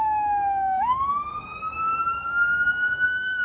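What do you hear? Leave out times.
Ambulance siren.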